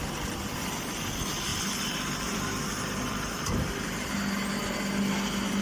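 Wheat straw square baler running: a steady mechanical hum with a single sharp knock about three and a half seconds in.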